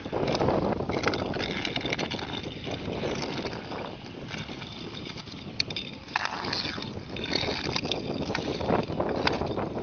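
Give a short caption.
Inline skate wheels rolling and grinding on rough asphalt, swelling and fading as the skater pushes and turns, with scattered sharp clicks of a hockey stick striking the puck.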